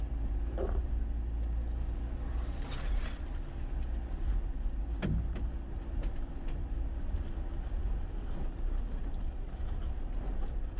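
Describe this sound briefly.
Jeep Wrangler driving up a dirt off-road trail, heard from inside the cabin: a steady low engine and road rumble with a few sharp knocks and rattles from the rough ground.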